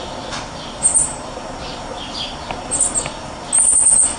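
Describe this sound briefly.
Northern cardinals chirping.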